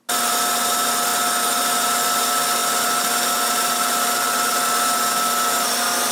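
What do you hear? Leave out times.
Bandsaw running and cutting a curve through a glued-up hardwood blank: a steady whine over a hiss.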